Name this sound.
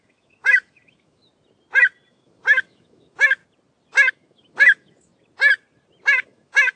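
avocet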